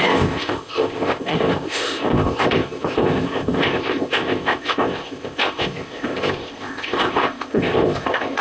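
Irregular clinks, knocks and rattles of hands working on metal parts in the engine compartment of a 1969 Ski-Doo Olympic snowmobile, as fasteners are undone to get its cover off.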